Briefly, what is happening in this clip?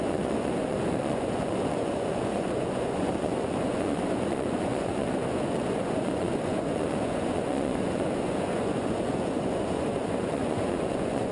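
Cessna 172R's four-cylinder Lycoming piston engine and propeller running steadily, heard from inside the cabin with the rush of airflow.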